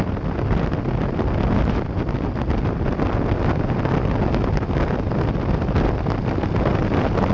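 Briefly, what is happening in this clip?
Heavy, steady wind noise buffeting a GoPro's microphone on a Harley-Davidson motorcycle riding down the highway.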